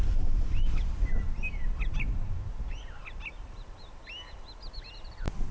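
Wind rumbling on the microphone, easing off in the middle, while a small bird gives a run of short, quick chirps. One sharp click sounds near the end.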